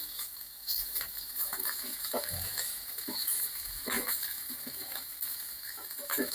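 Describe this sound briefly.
Bacon, sausages and hash browns sizzling faintly on a cast iron grill grate over a charcoal kettle, with a few sharp clicks and scrapes of metal tongs on the grate as the food is moved.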